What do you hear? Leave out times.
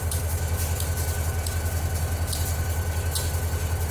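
Diesel locomotive idling while stopped, a steady low engine drone.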